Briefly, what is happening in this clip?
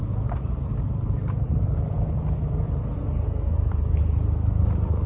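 Steady low rumble of outdoor city background noise, tagged as traffic, with faint light ticks now and then.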